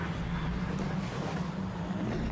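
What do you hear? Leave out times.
Low, steady rumbling drone from the film's soundtrack, an ominous sound-design bed with a faint hiss above it.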